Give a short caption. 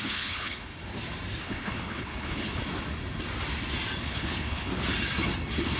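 Loaded coal hopper cars rolling through a curve, their steel wheels squealing against the rails over a steady low rumble.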